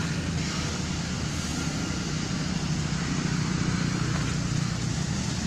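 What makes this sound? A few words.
background noise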